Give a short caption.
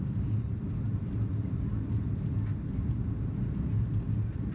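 Steady low rumble of an airliner's jet engines and wheels heard inside the cabin as the plane rolls along the taxiway, with faint light ticks over it.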